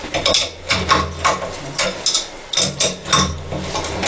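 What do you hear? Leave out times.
Irregular metallic clicks and clinks of a wrench working on brass and copper plumbing fittings at a well pressure tank, as a copper end fitting is loosened.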